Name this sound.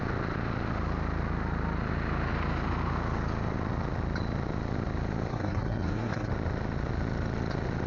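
road traffic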